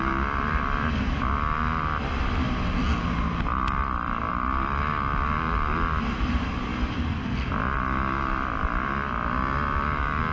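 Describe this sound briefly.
Motocross bike engine racing, revved hard and backed off again and again.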